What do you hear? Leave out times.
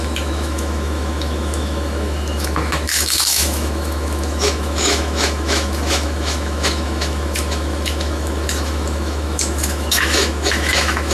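A crunchy pork rind tortilla chip being bitten.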